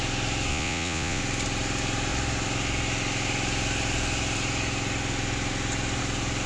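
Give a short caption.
Sev (potato bhujia) dough strands frying in hot oil in a kadhai, a steady sizzle of bubbling oil, over a constant low mechanical hum.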